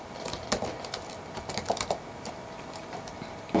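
Typing on a computer keyboard: a handful of faint, irregularly spaced keystrokes.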